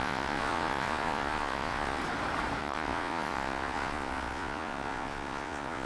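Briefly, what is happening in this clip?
A car passing on wet road.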